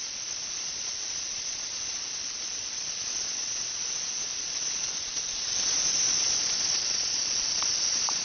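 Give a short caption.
Motor-driven chain lift of a K'nex roller coaster model running.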